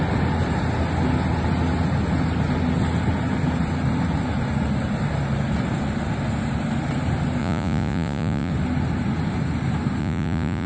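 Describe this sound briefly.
Lovol combine harvester running steadily as it harvests rice, its engine and threshing machinery giving a continuous low hum.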